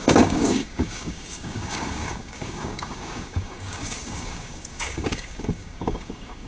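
Knocks and bumps on a small fibreglass boat as gear is handled aboard, with one sharp loud knock about half a second in and a few softer thumps near the end.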